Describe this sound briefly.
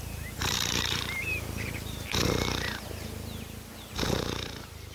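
A sleeping cat purring.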